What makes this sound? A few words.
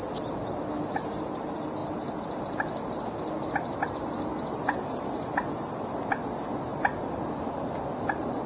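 moorhen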